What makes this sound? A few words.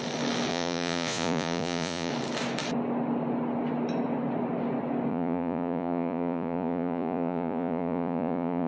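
welding arc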